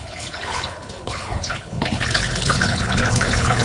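Water dripping and trickling off freshly rinsed, cooked spaghetti in a plastic basket. From about one and a half seconds in it grows louder with wet squishing and rustling as the noodles are tossed with a wooden spatula.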